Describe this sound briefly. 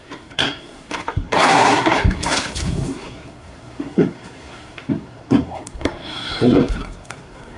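Clear plastic blister packaging being handled: a run of sharp clicks, taps and crinkles.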